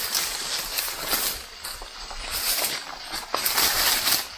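Hikers' footsteps on a downhill trail, with irregular crunches and rustling as they brush through vegetation.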